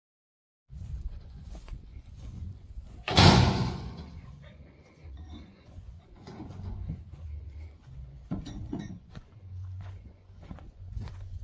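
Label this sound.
feeder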